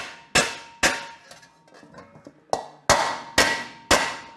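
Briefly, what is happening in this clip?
Homemade round-faced hammer striking a welded sheet-metal patch over a hollowed wooden stump, stretching the metal into a compound curve.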